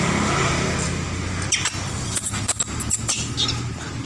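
Baby macaque giving a quick run of short, high-pitched squeaks and clicks, starting a little under two seconds in, over a steady low hum.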